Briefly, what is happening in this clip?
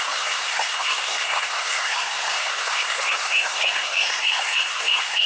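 Steady babble of running water.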